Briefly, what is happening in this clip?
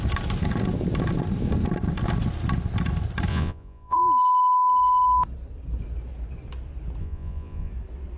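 Earthquake shaking picked up by a security camera's microphone.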